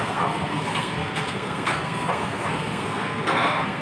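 Steady roar of a busy commercial kitchen, with a short sharp clatter about two seconds in.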